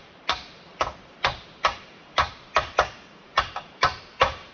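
Hammer tapping on a countershaft bearing to drive it into its bore in an Eaton RTLO16913A transmission case. About a dozen sharp metal-on-metal strikes come at roughly two a second, each with a brief ring.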